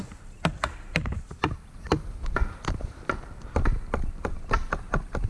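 A rapid, uneven series of sharp knocks and taps, about three a second, over a low rumble.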